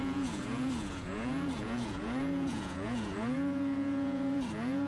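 Snowmobile engine revving up and down repeatedly while riding. From about three and a half seconds in it holds a steady high pitch, dips briefly near the end and climbs back up.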